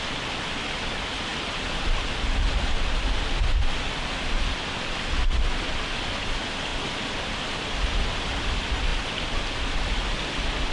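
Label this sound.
wind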